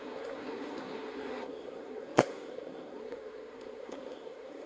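Steel wire brush scrubbing a galvanized nut on steel tube. After a cut comes a single sharp snap, then the faint steady hum of a TIG welding arc on the galvanized nut, with a few small ticks.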